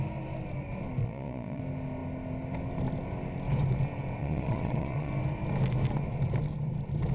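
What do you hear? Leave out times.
Rally car engine heard from inside the cabin at full effort, its revs climbing and dropping again and again through gear changes, over a steady rumble of road noise.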